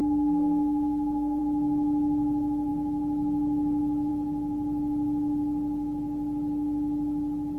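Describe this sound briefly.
Forged Tibetan singing bowl tuned to the note D (294 Hz), ringing out after a single mallet strike. One steady tone with fainter higher overtones fades slowly.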